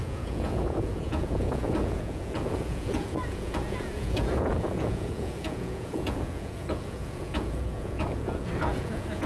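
Wind buffeting the microphone on a boat at sea, over a steady low rumble from the boat, with scattered sharp knocks throughout.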